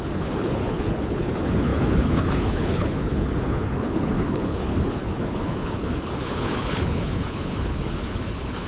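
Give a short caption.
Sea swell washing against a rock ledge, with wind rumbling on the microphone; the wash swells up and fades away several times.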